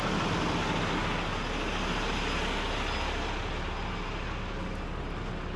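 Peterbilt 389 semi truck's diesel engine idling steadily with the PTO engaged to drive the trailer's pump and the engine cooling fan switched on.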